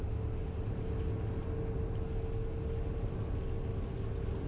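Steady engine and road drone heard from inside a tow truck's cab at highway speed on a rain-soaked road, with a constant low rumble and a steady hum over it.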